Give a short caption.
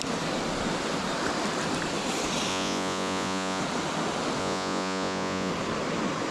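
River water rushing over a rocky riffle, a steady even rush.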